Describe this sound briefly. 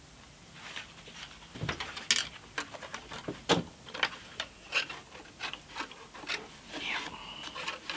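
Gloved hands handling a thin bent walnut guitar side against an MDF bending mould.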